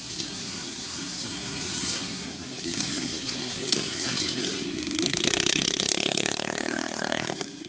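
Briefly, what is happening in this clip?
Two racing mini bikes with 212 cc single-cylinder four-stroke engines (a stage 4 Predator 212 and a Tillotson 212R) run at full throttle. Their pitch rises and falls as the riders open up on the straights and back off for corners and jumps.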